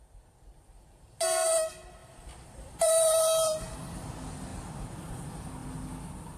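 ЭП2К electric locomotive sounding its horn twice, a short blast and then a longer one about a second and a half later. Its wheels then rumble on the rails as it passes close by, fading away.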